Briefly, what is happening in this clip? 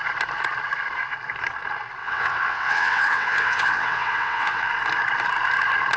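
Thunder Tiger 1/8-scale RC buggy's motor whining at high revs, its pitch wavering as the throttle changes, with tyres skidding over loose sandy dirt.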